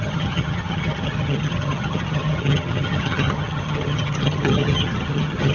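Steady road and engine noise inside a moving car at highway speed: a low rumble with a haze of wind and tyre noise.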